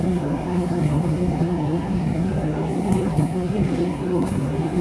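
Steady mechanical hum of aquarium equipment running, with a few faint ticks.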